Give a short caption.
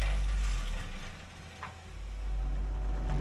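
Caterpillar 289D3 compact track loader running steadily with its diesel engine.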